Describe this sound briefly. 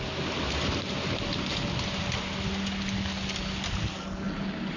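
Excavator's diesel engine running steadily under load.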